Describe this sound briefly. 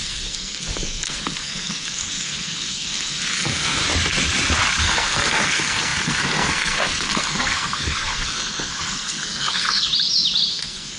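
Water sloshing and splashing around a fishing kayak.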